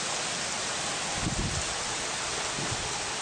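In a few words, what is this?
rain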